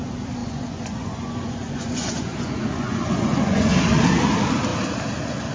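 A car passing on the road, its noise swelling to a peak about four seconds in and then fading away. A faint bird chirp about a second in.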